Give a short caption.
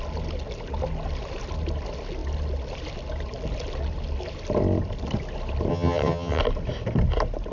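Water washing and gurgling along the hull of a Native Watercraft Manta Ray Propel 12 pedal kayak being pedalled at about 4 mph, over a low, uneven rumble.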